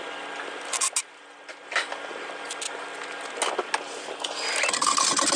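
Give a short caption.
Hands-on work on an electric-car battery pack with a cordless power tool: metal clicks and clinks from bolts and tool handling, a few sharp ones.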